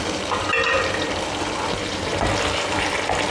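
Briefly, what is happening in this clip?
Pumpkin sabzi sizzling faintly in a non-stick frying pan, with a few light taps and scrapes of a spatula against the pan as it is stirred.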